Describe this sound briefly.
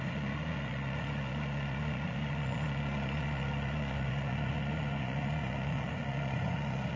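Tractor engine running steadily while working a flooded paddy field, growing gradually a little louder.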